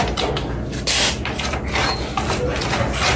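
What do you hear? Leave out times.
A spoon stirring dog food in black plastic feed pans: faint, scattered scrapes and light taps against the pans as the food is mixed.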